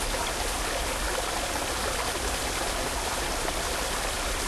Just a waterfall
stream, flow